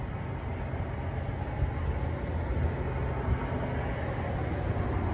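Strong wind on the microphone, a steady low rumble with a hiss over it.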